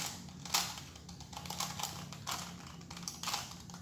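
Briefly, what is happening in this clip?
Skewb puzzle being twisted by hand: uneven runs of sharp plastic clicks as its pieces turn, with short pauses between runs.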